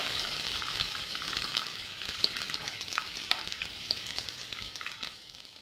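Sliced onions frying in hot oil in a karahi: a steady sizzle with scattered pops, fading gradually and cutting off suddenly just before the end.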